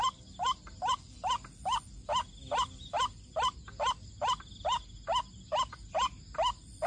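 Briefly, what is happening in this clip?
White-breasted waterhen call.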